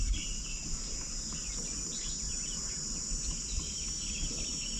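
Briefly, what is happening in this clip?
Steady high-pitched insect chorus in the open countryside.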